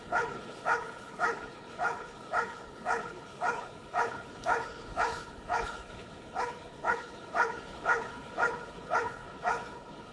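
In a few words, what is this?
dog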